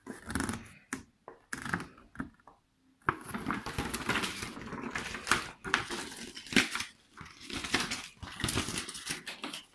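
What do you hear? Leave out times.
Paper instruction leaflets rustling and crinkling as they are handled, in irregular bursts with short pauses.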